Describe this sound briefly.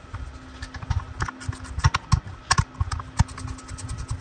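Irregular small metallic clicks, clinks and scrapes of hand tools working the five 10 mm bolts out of the intake piston cover on a BMW E46 VANOS unit, with quick runs of clicks here and there.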